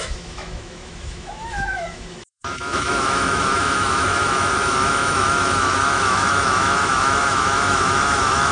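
A cat meows twice, two short rising-and-falling calls. After a sudden cut comes a louder, steady droning buzz whose pitch wavers slightly.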